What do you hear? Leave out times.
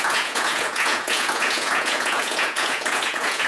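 Audience applauding.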